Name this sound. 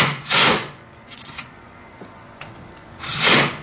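electric ratchet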